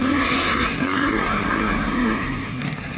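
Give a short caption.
Kawasaki KX450F's single-cylinder four-stroke engine revving up and dropping back again and again as the bike is ridden hard along a dirt motocross track. Wind rushes over the microphone throughout, with a few sharp knocks from the bike over bumps.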